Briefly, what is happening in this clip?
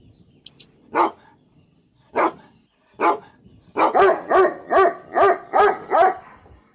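Dogs barking aggressively in bouts.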